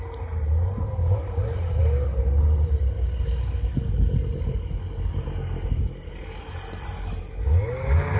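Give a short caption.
Snowmobile engine approaching across open snow.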